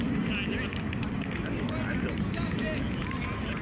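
Outdoor field ambience: a steady low rumble of wind on the microphone, with faint distant voices of players calling out.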